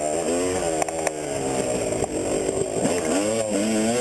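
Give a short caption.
2005 Yamaha YZ250 single-cylinder two-stroke dirt bike engine, fitted with an FMF Q Stealth silencer, revving up and down with the throttle as the bike is ridden along rough singletrack.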